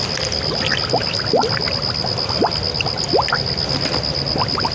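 Plastic jug trap held under water, gurgling as it fills: several short rising glugs as air bubbles out of the jug.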